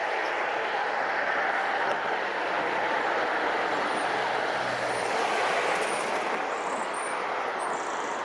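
Steady road traffic and street noise. It starts just after the opening and cuts off suddenly near the end.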